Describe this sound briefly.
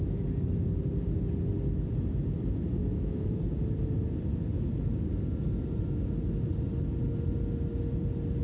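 Jet airliner cabin noise in flight on approach: a steady rumble of engines and airflow.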